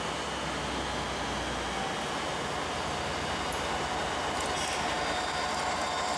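Diesel locomotive of West Coast Railways approaching along the line, its engine noise growing louder from about four and a half seconds in, with a steady whine coming up as it nears.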